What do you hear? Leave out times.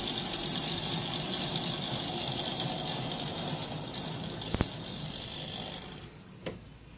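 Model pannier tank locomotive's small electric motor whining as it runs along the track pulling goods wagons, with the wheels rattling on the rails.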